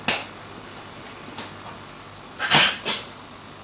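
Open-hand slaps on a bare torso during Sanchin testing (shime), the teacher striking the student's shoulders and chest to check his tension and stance. One sharp slap comes about a quarter second in, then a louder pair of slaps near the end.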